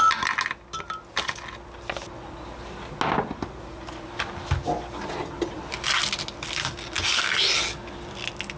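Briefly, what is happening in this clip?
Knife finely chopping a green onion on a wooden cutting board.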